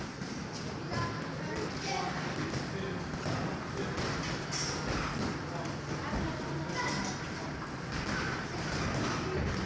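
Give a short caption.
Boxing gloves thudding again and again as punches land, with voices in the background.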